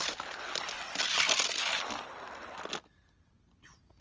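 A die-cast toy car rolling down a plastic racetrack, a continuous rattling rolling noise that stops abruptly about three seconds in.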